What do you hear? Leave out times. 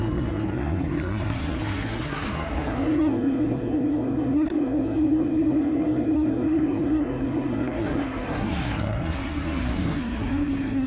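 Yamaha MT-10's crossplane inline-four pulling hard at speed, over steady wind rush on the microphone.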